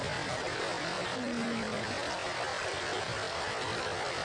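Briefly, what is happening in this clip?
Shallow river water running over stones: a steady rushing with no rhythm.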